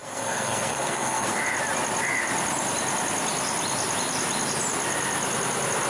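Insects chirping in quiet rural background noise: one steady high shrill and a second fast, evenly pulsing chirp. A brief dropout comes just after the start, and two short bird-like chirps sound about one and a half seconds in.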